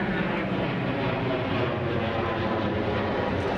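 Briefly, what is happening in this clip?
Airbus A380's Rolls-Royce Trent 900 jet engines running with a loud, steady roar.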